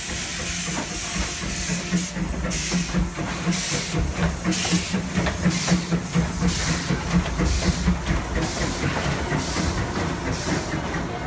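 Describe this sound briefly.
Steam locomotive running past at close range as it pulls into the station, hissing steam from around its cylinders.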